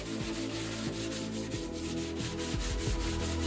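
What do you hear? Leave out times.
Sandpaper on a hand sanding block rubbed back and forth over cured body filler on a car tailgate panel, a steady run of rasping strokes.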